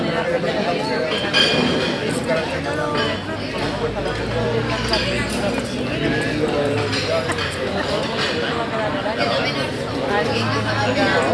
Sevilla, Provinz Sevilla, Spanien - Sevilla - street cafe - morning atmosphere
At a street cafe on a sunday morning - the sound of people talking while having their breakfast - cars and motorcycles passing by.
international city sounds - topographic field recordings and social ambiences